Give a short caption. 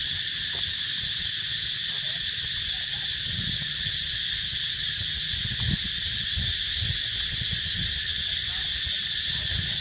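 Steady high-pitched insect chorus droning without a break, over an uneven low rumble, with a few faint short calls.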